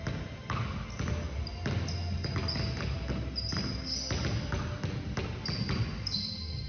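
A basketball being dribbled on a hard concrete gym floor: repeated sharp bounces, a couple a second, at an uneven pace.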